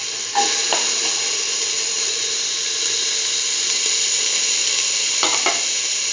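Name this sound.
frying food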